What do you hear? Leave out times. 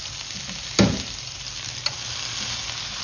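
Smashed beef patties sizzling in smoking-hot oil on a flat griddle pan, a steady high hiss. A few sharp knocks come through it as the metal spatula and the pressing pan strike the griddle.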